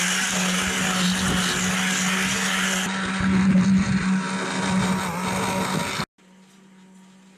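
Electric immersion blender running steadily with a motor hum, puréeing a pot of chunky pumpkin and vegetable soup; the sound cuts off suddenly about six seconds in, leaving only a faint background.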